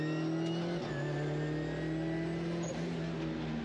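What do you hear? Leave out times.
Turbocharged 1.8-litre four-cylinder engine of a Mazda MX-5 track car heard from inside the cabin on a lap, its note climbing and dropping repeatedly as the driver works through the gears.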